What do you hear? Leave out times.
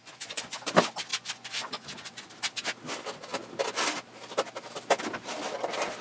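A small cardboard box being opened by hand: rapid crinkling, scratching and handling noises of cardboard and packing, with two longer tearing rasps.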